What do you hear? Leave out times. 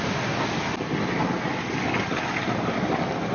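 Steady rushing, crackling noise from a train on fire, with flames and electrical arcing on its roof.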